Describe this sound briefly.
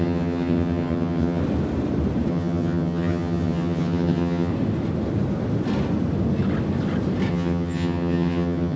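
A Florida East Coast Railway intermodal freight train, with trailers on flatcars, rolling steadily past at close range: a continuous heavy rumble with the clatter of wheels over the rails.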